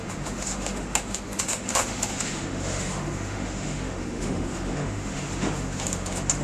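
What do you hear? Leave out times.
Scattered clicks, knocks and clatter of laptop parts, plastic and metal, being handled and pried apart, over a steady low hum.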